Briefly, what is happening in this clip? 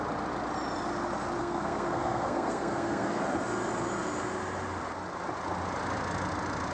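Street traffic beside a tram line: a steady rush of passing cars and trams, with the hum of motors rising and falling as vehicles go by.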